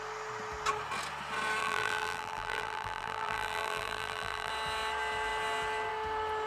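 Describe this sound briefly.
Handheld drywall cutout tool running at high speed with a steady whine as its spiral bit cuts an opening in a body panel.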